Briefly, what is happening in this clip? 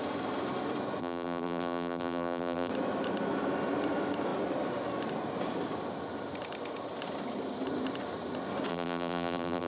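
City bus in motion, heard from inside the passenger cabin: a steady run of engine and road noise with light rattles.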